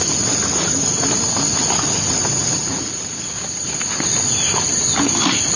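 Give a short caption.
Steady high-pitched chorus of tropical forest insects.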